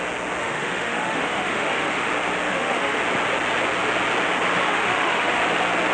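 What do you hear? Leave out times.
Boxing arena crowd noise, a steady roar that slowly grows louder, with a faint low hum underneath.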